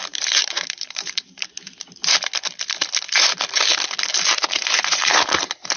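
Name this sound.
card pack wrapper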